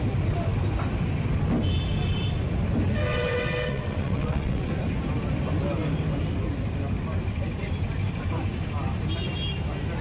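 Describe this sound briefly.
Road traffic with a steady low engine rumble and vehicle horns honking.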